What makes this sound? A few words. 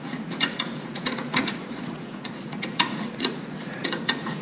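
C-clamp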